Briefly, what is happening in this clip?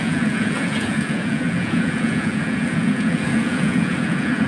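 Steady roar of a commercial wok burner under a carbon-steel wok, with chili and aromatics frying in the oil and a few sharp clicks of the metal ladle against the wok.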